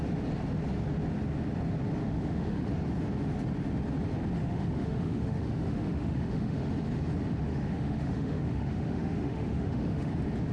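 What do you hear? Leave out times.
Chicago 'L' Blue Line rapid-transit car running on the elevated structure, heard from inside the car: a loud, steady rumble of wheels on rail.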